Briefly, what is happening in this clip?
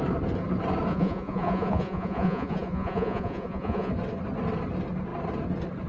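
Belt-driven electric motor and generator rig running steadily: a continuous machine hum with several held tones over rushing mechanical noise.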